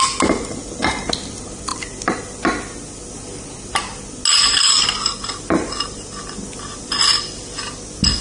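A metal spoon clinking and scraping against a ceramic bowl while curd is scraped out into a glass container: a series of sharp separate clinks and knocks, with a longer scrape about four seconds in and a shorter one near the end.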